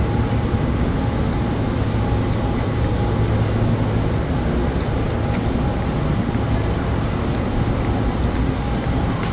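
Steady low hum and room noise of a large, near-empty airport terminal hall, with a few faint clicks.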